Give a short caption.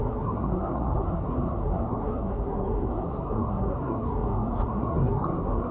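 Steady, muffled road and engine noise inside a car cruising at freeway speed, with a few brief low swells late on.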